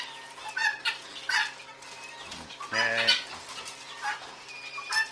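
Chickens clucking in short, scattered calls over a steady low hum.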